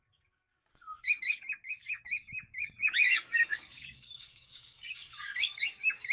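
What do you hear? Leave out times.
Indian ringneck parakeets calling in several bouts of rapid, short, high chattering notes, with pauses between bouts.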